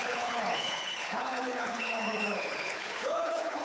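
Audience applause, with a man's amplified voice coming through the hall's PA in drawn-out phrases of about a second each.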